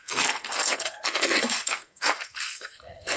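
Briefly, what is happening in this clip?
Irregular scrapes and crunches of a climber's shoes and gloves on gritty sandstone and rope as she pulls herself up a fixed rope through a slot.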